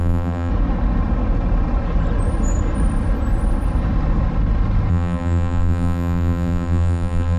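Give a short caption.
Steady road traffic noise, a low rumble of heavy vehicle engines such as buses and lorries.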